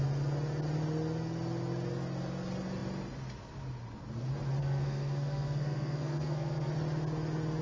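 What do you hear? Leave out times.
The 1970 Dodge Charger's 383 four-barrel V8 is heard from inside the cabin while driving, running steadily with its note slowly rising.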